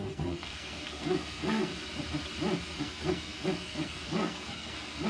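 Anet A8 3D printer running a print: its stepper motors whine up and down in pitch with each short back-and-forth move of the head, over the steady hiss of its cooling fans.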